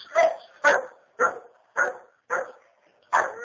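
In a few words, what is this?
dog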